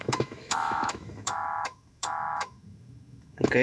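Ford Grand Marquis's dashboard warning chime sounding three short beeps about three-quarters of a second apart, among sharp clicks, set off on its own while a scan tool checks for trouble codes.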